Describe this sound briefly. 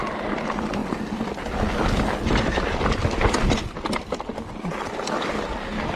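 Mountain bike rattling and knocking over a rough, rocky trail, with many quick clicks and clatters over a constant low rumble.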